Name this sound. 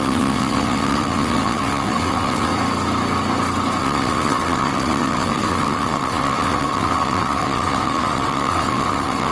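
food processor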